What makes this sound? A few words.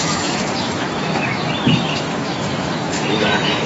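birds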